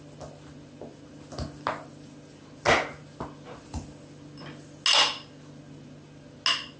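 Hands pressing and patting soft roti dough on a countertop, with a few soft taps and one firmer knock about three seconds in. Later a metal spoon clinks twice against a glass bowl, about a second and a half apart, as oil is scooped out.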